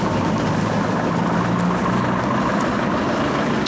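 A vehicle engine idling steadily under outdoor street noise.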